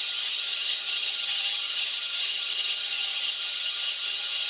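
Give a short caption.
Small Proxxon right-angle rotary tool with a disc.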